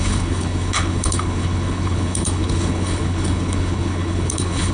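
Several faint clicks of a computer mouse, some in quick pairs, over a low steady hum.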